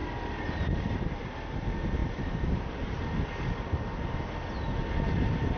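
Airbus A320-211 on final approach, its CFM56 engines giving a steady whine. Gusty wind rumble buffets the microphone and is the loudest sound, peaking about a second in and again near the end.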